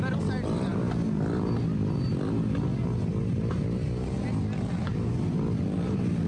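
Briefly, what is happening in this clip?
Small motorcycle engines running and being revved, the pitch rising and falling again and again.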